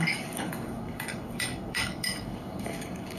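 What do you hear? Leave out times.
A metal spoon clinking against dishes while scooping and mixing puffed rice and flattened rice on a plate.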